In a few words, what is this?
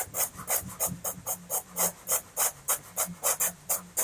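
pencil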